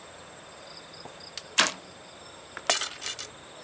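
A recurve bow is shot: one sharp, loud snap of the string and limbs at release, about two seconds in. About a second later comes a quick cluster of several sharper, quieter clacks.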